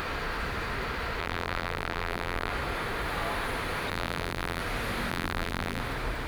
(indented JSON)
{
  "title": "Shuangcheng St., Taipei City - walking in the Street",
  "date": "2014-02-10 15:34:00",
  "description": "walking In the Street, Traffic Sound, Motorcycle Sound, Pedestrian, Construction site sounds, Clammy cloudy, Binaural recordings, Zoom H4n+ Soundman OKM II",
  "latitude": "25.07",
  "longitude": "121.52",
  "timezone": "Asia/Taipei"
}